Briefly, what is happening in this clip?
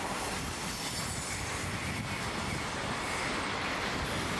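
JR Freight container train of Koki flat wagons, hauled by an EF200 electric locomotive, rolling past with steady wheel noise, clatter over rail joints and some wheel squeal.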